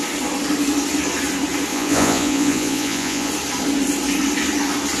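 Water splashing and sloshing in a small plastic bathtub as a baby monkey moves and plays in it, with a sharper splash about two seconds in, over a steady low hum.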